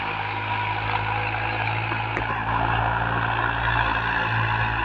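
Massey Ferguson 7235 DI tractor's diesel engine running steadily under load while pulling a cultivator through the soil, with a single brief click about two seconds in.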